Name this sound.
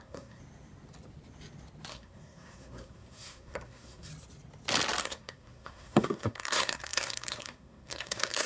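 plastic bag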